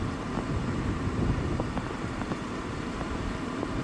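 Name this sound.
wind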